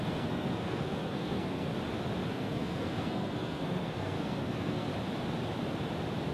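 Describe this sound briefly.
Sea surf breaking and washing, a steady rushing noise of water with no let-up.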